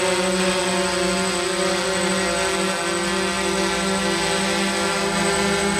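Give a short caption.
DJI hexacopter's six electric motors and propellers whining steadily while it hovers.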